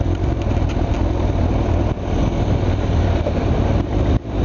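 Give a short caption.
Heavy wind buffeting on a head-mounted microphone while riding a Suzuki GSF600S Bandit, with the bike's inline-four engine running underneath.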